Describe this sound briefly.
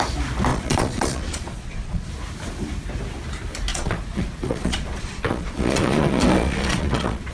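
Footsteps and light knocks on a hard floor.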